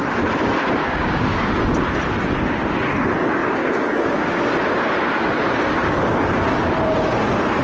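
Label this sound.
jet airliner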